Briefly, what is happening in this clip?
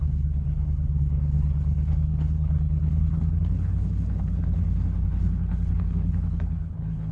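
Land Rover Discovery's engine working under load up a steep, rocky hill climb, revving up and dropping back several times as the throttle changes.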